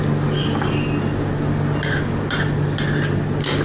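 A kitchen knife clicking and tapping against a glass jar and the tabletop, four or five sharp taps in the second half, as banana is sliced into the jar and the knife is put down. A steady low hum lies underneath.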